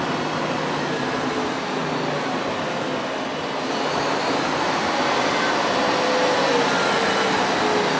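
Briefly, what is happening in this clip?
A MAN 8x8 army truck's diesel engine running as the truck drives by, with a whining tone over the engine noise.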